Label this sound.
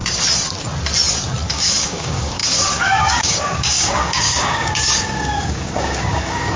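rooster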